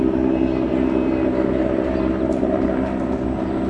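A steady engine drone, holding several fixed pitches without rising or falling.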